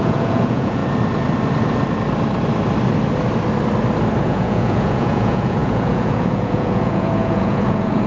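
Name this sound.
truck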